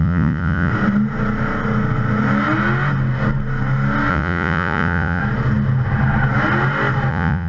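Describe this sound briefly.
LS2 6.0-litre V8 in a drift-built Nissan 350Z, heard from inside the cabin, revving up and down hard through drifts, with tyres squealing at times.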